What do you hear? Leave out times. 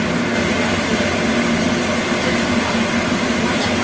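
Steady kitchen hum and hiss with no change: a lit gas stove burner running under a lidded wok, with a motor-like hum.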